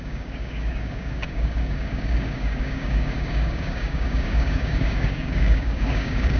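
Airflow buffeting the camera microphone in paraglider flight: a steady, gusty low rumble with a hiss over it.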